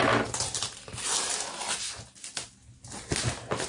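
Clear plastic shrink-wrap film being torn and pulled off a long cardboard box, crinkling and rustling in irregular bursts with small clicks, loudest near the start.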